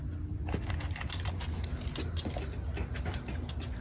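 Rottweiler puppy eating dry kibble from a stainless steel bowl: irregular small crunches and clicks of kibble and teeth against the metal, over a low steady hum.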